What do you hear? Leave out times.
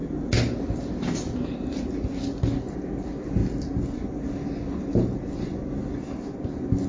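Scattered light taps and clicks of hands and a utensil working rolled-out dough and lahmacun topping on the worktop, over a steady low hum.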